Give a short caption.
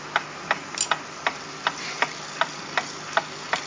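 Vintage German wall clock movement ticking.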